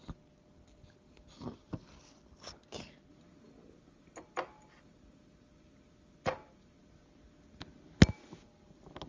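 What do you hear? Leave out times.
A metal spoon scraping and digging into firm ice cream in a paper tub, with irregular sharp clicks and knocks as it strikes the tub and a bowl.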